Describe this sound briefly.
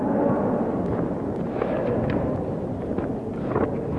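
Audience applauding.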